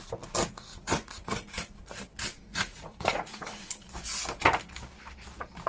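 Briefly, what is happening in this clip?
Paper book pages rustling and tearing as they are pulled free of the binding, with small scissors snipping at the threads in the spine.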